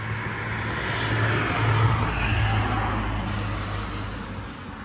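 A motor vehicle passing by: engine and road noise swell to a peak about two seconds in, then fade away.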